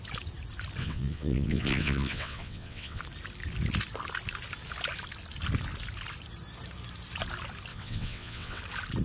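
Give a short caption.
Hands churning and scooping in a shallow pool of mud and water.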